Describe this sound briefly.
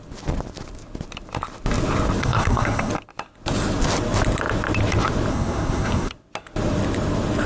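Crackling and popping from arcing inside a failing three-way light switch, heard over a low steady hum.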